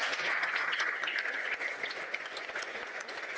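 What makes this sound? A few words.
applause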